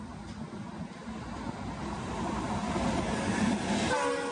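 Twin WDM-3A diesel-electric locomotives approaching at speed, engine and rail noise building steadily louder. About four seconds in, a steady locomotive horn sounds as they pass.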